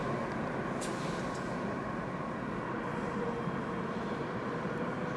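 Madrid Metro Line 3 train running in the underground station: a steady rumble with a motor whine that rises slowly in pitch over the last few seconds as the train gathers speed.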